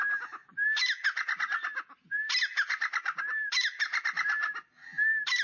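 A caged partridge calling loudly in about five bouts, each a quick run of sharp repeated notes lasting around a second, with short gaps between.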